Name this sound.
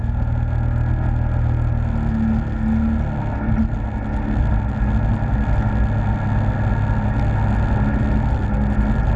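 ATV engine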